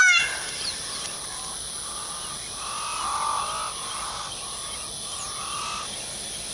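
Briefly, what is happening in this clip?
Male Indian peafowl (peacock) calling: a run of about six short calls that rise and fall in pitch.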